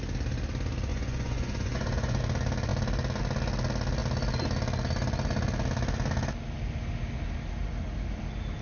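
Heavy diesel earth-moving machinery running with a steady, rapid chugging rumble. The sound changes abruptly about one and a half and six and a half seconds in.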